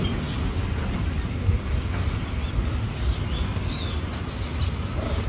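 Domestic canaries giving a few faint, short chirps over a steady low rumble.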